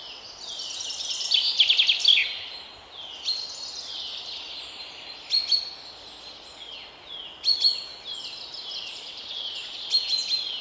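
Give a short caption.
Small birds chirping and twittering in quick repeated trills.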